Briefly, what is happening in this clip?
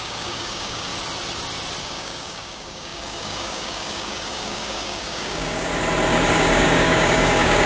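Band sawmill running: a steady machine drone with hiss.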